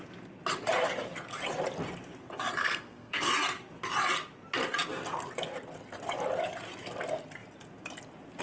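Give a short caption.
Steel ladle stirring thick curry in a clay pot, scraping against the pot in a run of irregular strokes, as the curry is stirred to check its consistency.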